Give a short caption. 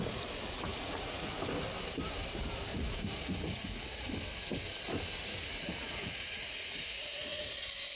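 Zip-line trolley running along a steel cable.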